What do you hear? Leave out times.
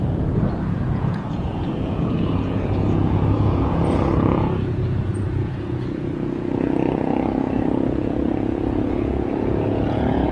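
Engines of passing motor vehicles, a steady traffic rumble.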